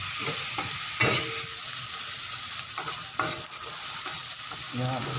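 Chopped ginger sizzling in hot oil in a metal wok, stirred with a metal slotted spatula that scrapes and clinks against the pan a few times.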